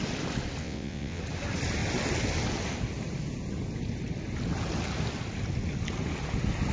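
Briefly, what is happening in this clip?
Sea waves washing onto a beach, with wind buffeting the microphone as a steady low rumble.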